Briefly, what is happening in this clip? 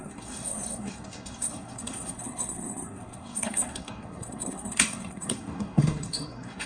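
Kittens playing: light scratches, taps and scrabbling of small paws pouncing at a feather wand toy.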